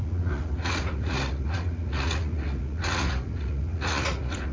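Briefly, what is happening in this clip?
Fingers pinching and pressing soft clay coils together on a hand-built cup.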